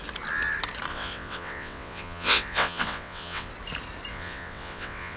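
Small clicks and clinks of people eating a meal by hand from plastic plates, with a few sharper knocks about two and a half to three seconds in.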